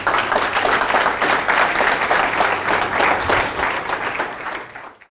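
Audience applauding, a dense crowd of handclaps that thins out near the end and then cuts off suddenly.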